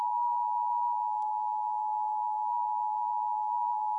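A steady, loud test tone at about 1 kHz, the reference tone that goes with a colour-bars test pattern. There is one faint click about one and a half seconds in.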